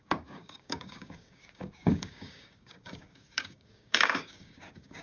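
Handling knocks and clinks of an acetal CNC Y plate with wheels on aluminium C-beam extrusion being moved about on a workbench, with a brief clatter a little after four seconds in.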